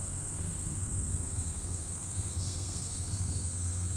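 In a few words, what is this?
insects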